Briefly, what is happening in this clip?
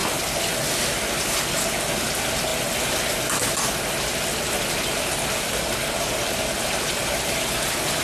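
Steady rushing background noise with a faint hum, like running water or plant machinery.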